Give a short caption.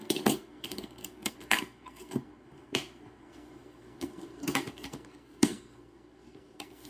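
Stainless steel serving-dish lid and its clips clinking and knocking against the dish as the lid is handled and set in place: an irregular string of sharp metallic clicks and taps.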